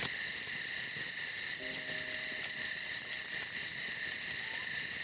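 Crickets chirping at night: a steady, high-pitched trill pulsing about eight or nine times a second.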